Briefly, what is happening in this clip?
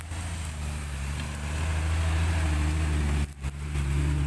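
Off-road 4x4's engine running steadily at low revs as it crawls through brush.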